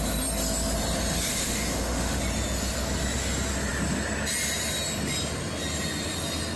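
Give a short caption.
A Norfolk Southern GE AC44C6M diesel locomotive passing close by.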